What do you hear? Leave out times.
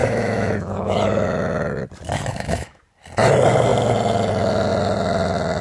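Large dog growling, low and throaty, in long stretches broken by a few short pauses.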